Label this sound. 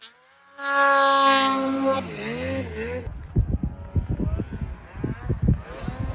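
snowmobile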